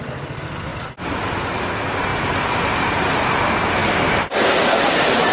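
City street traffic noise with cars and scooters, broken by two abrupt cuts. After the second cut, a louder, steady rush of fountain water.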